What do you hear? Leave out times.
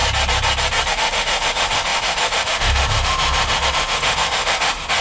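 Handheld spirit box (ghost box) running: a radio sweeping across stations, giving a steady static hiss chopped into rapid, even pulses. A low rumble comes and goes underneath.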